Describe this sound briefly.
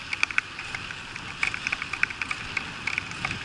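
Bicycle rolling on a wet asphalt road.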